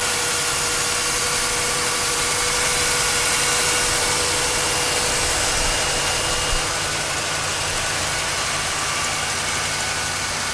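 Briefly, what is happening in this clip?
A 1965 Pontiac GTO's 389 V8 with Tri-Power triple carburettors fires up and runs at a steady idle.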